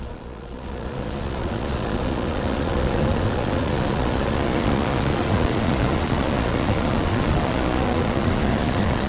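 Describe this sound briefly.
Electric locomotive and its train approaching.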